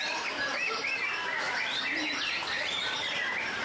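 Songbird chatter and whistling, a dense run of short rising and falling notes that overlap as if from several birds at once, including a caged white-rumped shama (murai batu).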